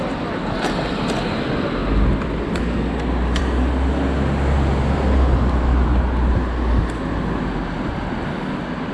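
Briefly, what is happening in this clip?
Steady wind noise on the microphone of a camera riding on a moving bicycle.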